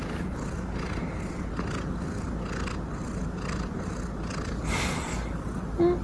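Maine coon cat purring steadily as it is stroked on the head. Two short chirps come through, one just after the start and one near the end, and there is a brief rustle a little past the middle.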